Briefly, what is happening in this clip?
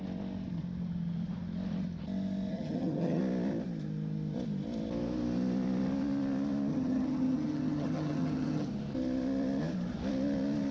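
Suzuki RM-Z four-stroke motocross bike engine revving hard as it is ridden, its pitch rising and dropping back again and again.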